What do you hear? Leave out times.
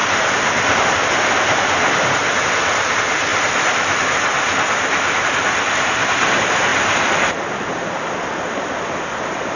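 Steady rushing of a mountain stream.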